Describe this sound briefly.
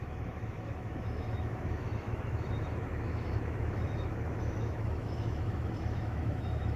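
Oshkosh Striker airport fire truck running as it drives slowly forward, a steady low diesel rumble.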